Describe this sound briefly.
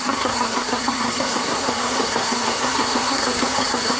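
Milling machine spindle running as a large end mill cuts across an aluminium block.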